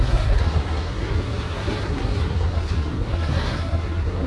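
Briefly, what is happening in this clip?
Wind buffeting the microphone over surf and boat engines at a rough inlet.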